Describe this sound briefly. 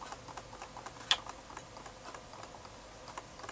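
Computer mouse scroll wheel ticking in quick runs as a web page is scrolled.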